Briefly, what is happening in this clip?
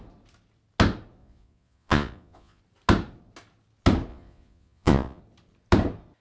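Carving hatchet chopping into a green black walnut branch on a wooden chopping block.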